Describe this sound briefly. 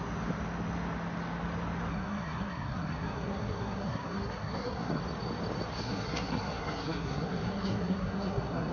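Diesel engine of a semi truck running under load as it tows an empty lowboy trailer across a gravel lot.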